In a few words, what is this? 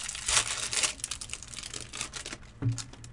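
card pack wrapper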